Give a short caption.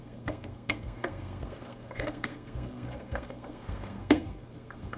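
Irregular small clicks and taps of plastic and metal as a blower's plastic air filter base and carburetor are fitted by hand and screwed down with a hand screwdriver.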